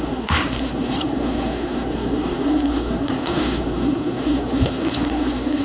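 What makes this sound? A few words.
trading cards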